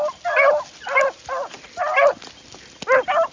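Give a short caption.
Beagles baying on a rabbit's trail in full chase.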